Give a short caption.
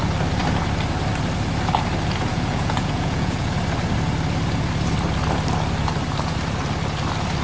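A steady low rumble, like an engine running at idle.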